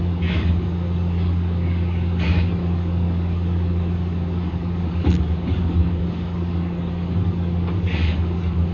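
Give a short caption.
Steady electrical and mechanical hum inside a Yui Rail monorail train's cab as it stands at the platform.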